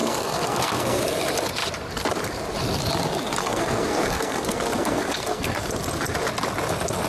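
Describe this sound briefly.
Skateboard wheels rolling on rough asphalt, with a few sharp wooden clacks of the board popping and landing tricks.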